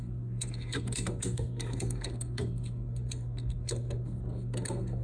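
Irregular sharp metallic clicks and ticks from hand tools tightening the cap of a steering rack's backlash adjuster down onto its shims, over a steady low hum.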